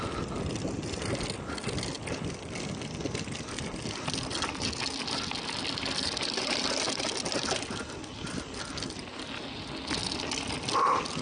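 Mountain bike rolling over a gravel dirt road: steady tyre and ride noise, with the hiss growing stronger around the middle. Near the end comes one short, loud tone.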